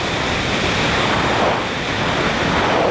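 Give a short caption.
Steady rush of wind noise on the microphone of a moving motorcycle, with the BMW G650GS's single-cylinder engine running underneath.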